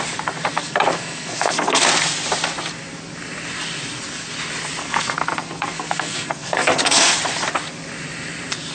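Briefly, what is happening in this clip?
Large sheets of brown paper rustling and crackling as they are handled and turned over, in several separate bouts, over a faint steady room hum.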